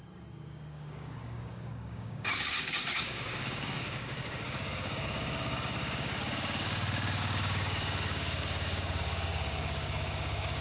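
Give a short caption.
KTM Duke 125's single-cylinder four-stroke engine: a click.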